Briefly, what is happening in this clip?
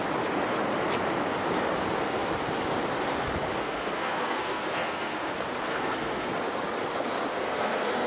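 Recorded ocean surf.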